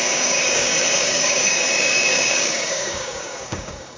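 Electric hand mixer running at speed as its beaters whip aquafaba (chickpea cooking water) toward a meringue in a glass bowl. Near the end the motor winds down, falling in pitch until it stops.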